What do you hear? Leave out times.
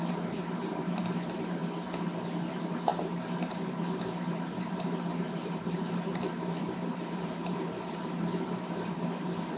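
Irregular clicks and taps of a computer keyboard and mouse, over a steady low hum.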